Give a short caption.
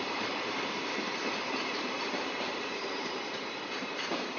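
A freight train of tank wagons rolling past: a steady rumble of steel wheels on the rails, with scattered clicks as the wheels cross rail joints.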